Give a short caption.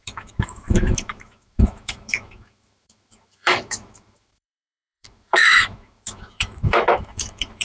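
Two people eating rice and mutton curry by hand: wet chewing and mouth clicks, and fingers mixing rice on the plates, in scattered short bursts.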